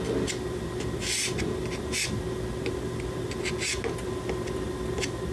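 Pastel stick rubbing across paper in four short, faint, scratchy strokes with a few light ticks between them.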